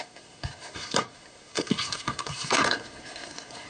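Grosgrain ribbon being drawn through punched holes in a cardstock box, with a loud rasp right at the start, then a few light clicks and rustles as the paper box is handled.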